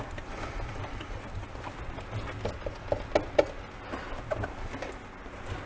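Cloth towel rubbing over the plastic dust cover of a Sherwood turntable as it is wiped down, with a few short squeaks and light taps in the middle.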